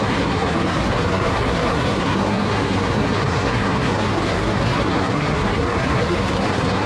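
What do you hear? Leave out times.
Platinum Spas hot tub's two massage pumps running, the jets churning the water: a steady rushing of water over a faint low hum.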